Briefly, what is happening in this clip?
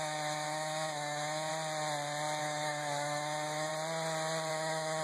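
Ported 38cc Earthquake two-stroke chainsaw cutting through red oak.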